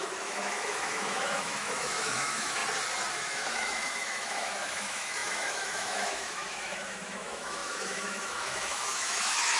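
HO-scale dual-motor GG1 model electric locomotive running fast on the track: a steady whir of its motors and gear towers with the rattle of its wheels on the rails, a little louder near the end as it passes close. Both motors are running freely, the formerly seized gear tower cleared of its hardened old grease.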